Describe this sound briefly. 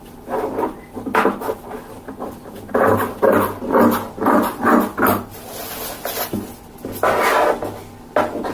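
Large tailoring scissors cutting through double-folded dress fabric.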